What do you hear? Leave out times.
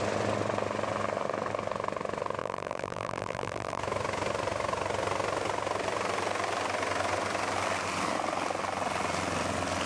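Hughes 269A piston helicopter flying in close and landing, its engine and main rotor running steadily.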